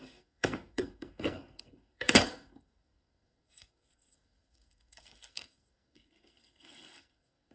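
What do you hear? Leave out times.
Clear plastic magnetic one-touch card holders being handled on a table.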